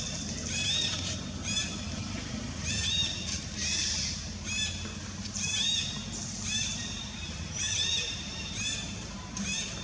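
High-pitched chirping calls repeating about twice a second, each a short rise-and-fall, over a low steady hum.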